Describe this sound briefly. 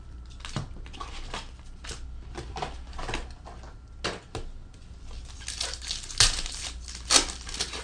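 Hockey card packs being torn open and the cards handled: crinkling and tearing of the pack wrappers, with irregular clicks and taps as cards are flipped and laid down on a glass tabletop.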